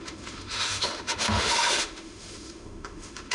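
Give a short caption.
A cardboard box of dry lasagna sheets is torn open and handled.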